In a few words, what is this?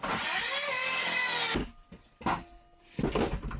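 power saw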